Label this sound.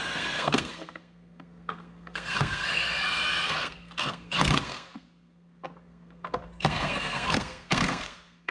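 power tool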